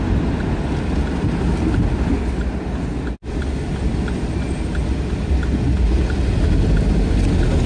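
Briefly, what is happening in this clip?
Car cabin noise while driving: a steady low rumble of engine and tyres heard from inside the car.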